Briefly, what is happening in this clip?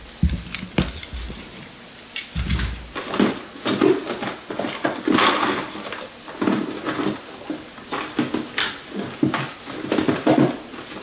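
Irregular handling noises.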